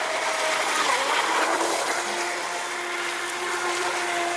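Miss Geico radio-controlled speed boat running at speed: a steady motor whine with a few held tones, over the hiss of the hull and spray on the water.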